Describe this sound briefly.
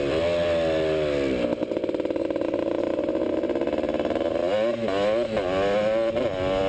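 Honda ATC250R three-wheeler's two-stroke engine under way, its pitch climbing repeatedly and dropping back as the throttle is worked through the gears.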